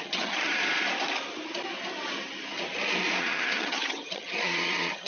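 Rixiong E-series computerized bartack sewing machine stitching bartacks into denim. There are two short bursts of rapid stitching, each about a second long, with a quieter pause between them and a sharp click near the end.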